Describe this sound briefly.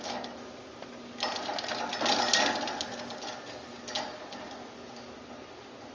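Peach-faced lovebird pecking and chewing at a hanging wooden-bead and bell toy.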